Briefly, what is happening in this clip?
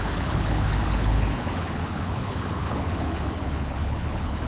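Street traffic with motor vehicles passing.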